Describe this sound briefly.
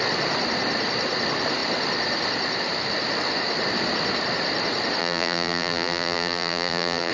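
Crickets chirring: steady high trills with a fast, even pulsing above them.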